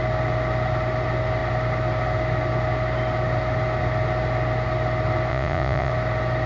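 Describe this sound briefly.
Gas furnace's draft inducer blower running with a steady hum during the ignition sequence, while the hot-surface igniter heats before the gas valve opens.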